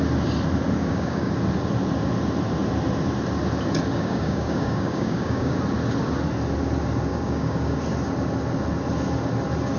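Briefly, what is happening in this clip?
Indistinct voices over a steady, loud background hum.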